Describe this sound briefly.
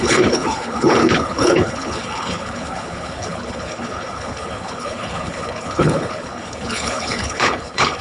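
Corned beef and diced potatoes simmering in a frying pan, a steady low bubbling hiss. It is broken by several short knocks.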